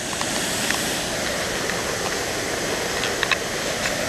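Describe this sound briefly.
Large river waterfall and rapids rushing steadily, a loud, even wash of water.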